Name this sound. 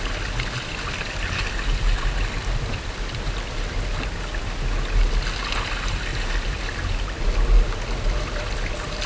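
boat wake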